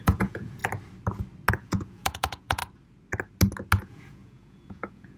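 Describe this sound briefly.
Typing on a computer keyboard: irregular key clicks in quick runs.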